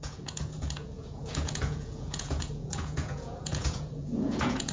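Typing on a laptop keyboard: irregular, sharp key clicks over a steady low hum.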